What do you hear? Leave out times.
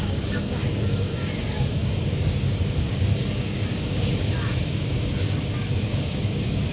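Vehicle engine and road noise heard from inside the cabin while driving.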